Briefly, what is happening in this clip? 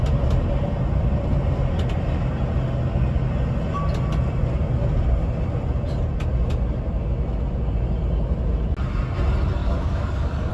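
Scania K360IB coach under way on the road: steady engine drone and road rumble.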